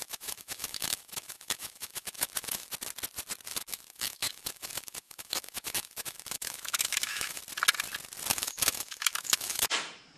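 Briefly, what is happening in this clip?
Dense, fast clatter of clicks and knocks from wood stud-wall framing work.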